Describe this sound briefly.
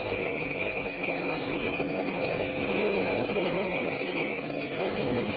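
Steady rushing noise of a mountain bike ride: wind on the camera microphone and tyres rolling over dirt, with a wavering high whine from the bike.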